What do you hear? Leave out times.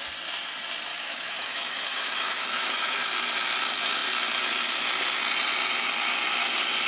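Gamewell fire alarm box's spring-driven clockwork set running by hand.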